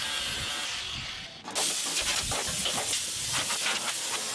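Dry sandblaster, fed by a small air compressor, blasting paint off a steel hull plate: a steady hiss of air and grit. It stops for a moment just under one and a half seconds in and starts again louder.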